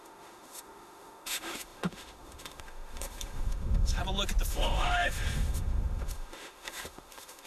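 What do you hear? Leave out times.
Wind buffeting the microphone in gusts, with scattered clicks and knocks from handling the wooden hive boxes and lids.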